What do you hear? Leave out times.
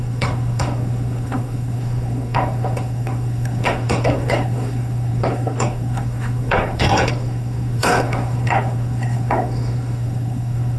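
Metal wrenches clicking and clinking against a thickness planer's table-adjusting bolt and its lock nut as the lock nut is tightened, in scattered irregular clicks.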